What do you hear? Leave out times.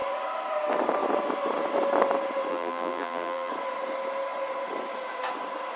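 SLJ900/32 mobile bridge erecting machine running as it retracts, with a steady mechanical whine that wavers slightly in pitch.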